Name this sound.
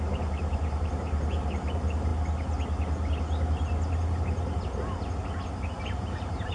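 diesel locomotive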